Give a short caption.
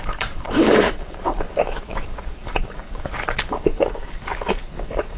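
Close-miked eating of jjajangmyeon, noodles in black bean sauce: wet chewing clicks and mouth sounds, broken by several loud slurps of noodles.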